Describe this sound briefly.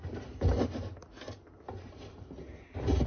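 A sulcata tortoise scraping and pushing against a plywood wall: irregular rasping scrapes and knocks.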